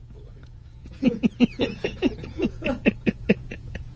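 A person laughing in a quick run of short "ha-ha" bursts, starting about a second in and lasting a couple of seconds, over a faint steady studio hum.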